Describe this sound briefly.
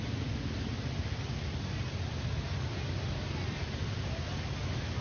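Steady low rumble of street traffic, motorbikes and cars, with faint voices in the background.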